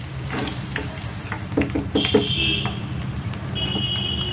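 Pieces of chicken pakodi frying in hot oil in a non-stick kadai, with a metal spoon clicking and scraping against the pan as they are lifted out. A thin high tone sounds briefly twice, about two seconds in and near the end.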